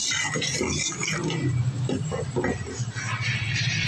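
A metal ladle clicking and tapping lightly against the side of a steel cooking pot a few times as simmering milk for kheer is stirred, over a faint steady low hum.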